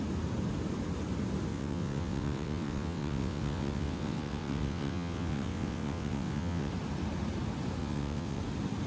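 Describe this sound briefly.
Steady rush of flowing snowmelt water.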